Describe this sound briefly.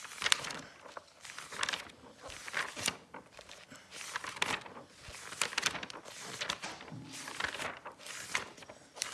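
Glossy pages of a Panini football sticker album being leafed through and handled, paper rustling and flapping in quick irregular strokes.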